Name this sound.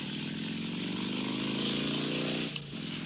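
motorcycle engine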